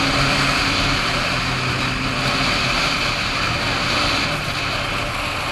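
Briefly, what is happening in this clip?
Snowmobile engine running steadily under way, heard from the rider's seat, with wind rushing over the microphone.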